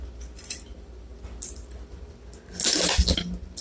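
Crab shell being pulled apart by hand and eaten: a few small clicks and cracks, then a louder crackle about two and a half seconds in.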